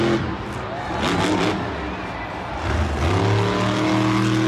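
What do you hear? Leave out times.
Monster truck's supercharged V8 revving hard in repeated bursts, its pitch rising and falling.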